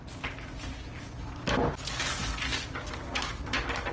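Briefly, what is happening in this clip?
Scissors snipping through pattern paper, with the paper rustling against a plastic table cover.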